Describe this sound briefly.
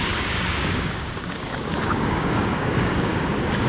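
Ocean surf: small waves breaking and swash rushing up and back over wet sand, the hiss swelling and easing as each wave comes in.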